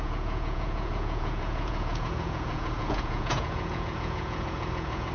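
Tractor engine idling steadily, with two sharp knocks about three seconds in.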